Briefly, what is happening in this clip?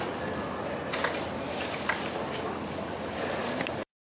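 Dry hay rustling and crackling as an Asian elephant pulls, tosses and eats it, with sharp snaps several times.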